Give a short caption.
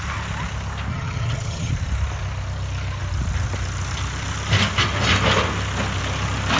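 1950 Ford tractor's four-cylinder engine running steadily at low speed, with a few short louder noises over it.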